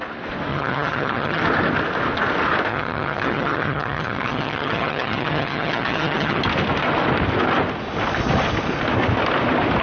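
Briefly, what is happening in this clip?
Tornado wind blasting through a yard, with a dense, constant clatter of debris and objects striking and rattling.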